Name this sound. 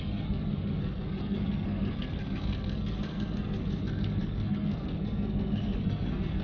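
diesel locomotive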